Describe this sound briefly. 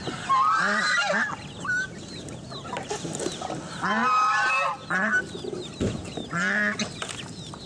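Chinese geese honking again and again in bouts. Short low grunts from wild boar are heard between the calls.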